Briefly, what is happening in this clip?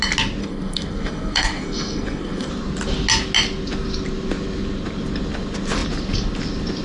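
Metal fork clinking and scraping against a ceramic bowl while eating: many short, sharp clinks scattered irregularly, a few noticeably louder than the rest. A faint steady hum runs underneath.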